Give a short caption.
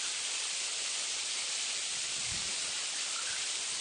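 Track torch cutting steel: a steady hiss from the oxy-fuel cutting flame.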